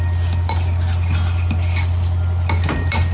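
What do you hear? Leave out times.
Metal spoon stirring and scraping a crumbly crisp topping in a ceramic bowl.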